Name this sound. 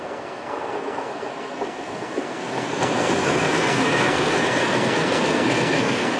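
train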